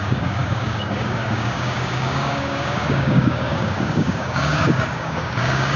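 Engine of an off-road competition 4x4 pickup running under load over a dirt course, its revs rising and falling.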